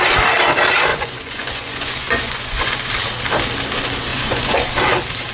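Garlic, ginger and scallions sizzling in a frying pan, with a few scraping strokes of a spatula stirring and breaking up the noodles in it.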